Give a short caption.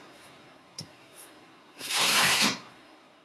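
Kitchen utensils and dishes being handled.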